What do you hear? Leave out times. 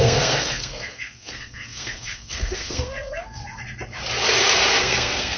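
Rustling and scraping as chicken feed is handled.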